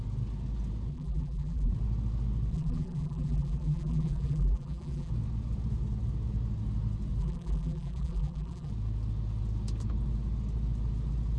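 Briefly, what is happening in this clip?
BMW M550i's twin-turbo V8 running under light load in city driving, with tyre noise from a wet road.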